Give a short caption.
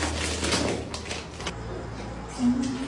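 Water running from a bathroom tap into a sink as hands are washed under it, a steady splashing hiss.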